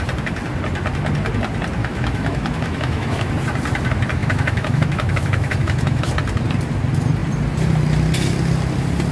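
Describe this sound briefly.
Steady rumble of road traffic.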